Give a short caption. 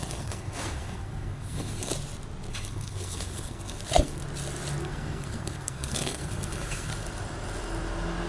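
Plastic bubble-wrap packaging rustling and crinkling as it is handled and slit open with a knife blade.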